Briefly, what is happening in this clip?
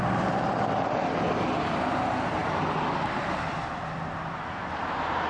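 Road traffic: cars passing one after another, the sound swelling and fading.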